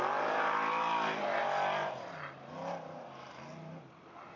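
Formula Offroad hillclimb buggy's engine at high revs under full load on a steep sand climb. The revs rise and fall several times as the throttle works, loudest in the first two seconds.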